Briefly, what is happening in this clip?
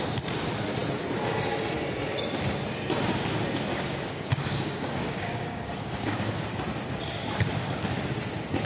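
Echoing sounds of a ball game in a large indoor hall: players' voices and calls, a ball thudding now and then, and several short high squeaks from shoes on the wooden court.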